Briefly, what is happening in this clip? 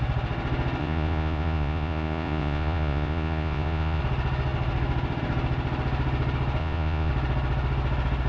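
Engine of a Woodland Mills HM130MAX portable bandsaw mill running.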